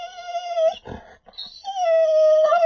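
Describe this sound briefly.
Schnauzer whining in a series of long, high, wavering whines with short breaks between them, demanding to be let out of the car.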